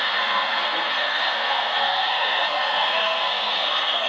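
Large live audience laughing and applauding at a punchline, loud and steady.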